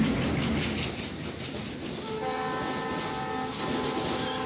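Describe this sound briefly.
Freight train of covered wagons passing at speed, its wheels clattering rhythmically over the rail joints.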